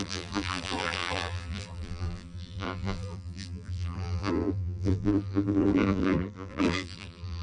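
Small bass splashing at the water's surface as it is reeled in beside a plastic kayak, then a run of sharp knocks and rattles as the caught fish is handled over the deck, thickest about four to six seconds in.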